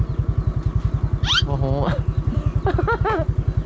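Small motorbike engine running with a steady, even low throb. Short excited exclamations ("oh, wow") come in about one and a half seconds in.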